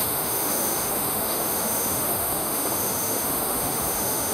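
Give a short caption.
Insects chirping in summer fields and paddies.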